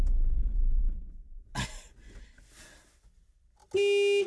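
Parked van's horn honks once, a short blast of about half a second near the end, sounding by itself; the owner guesses it could be an electrical short. A low rumble fades out over the first second, before the honk.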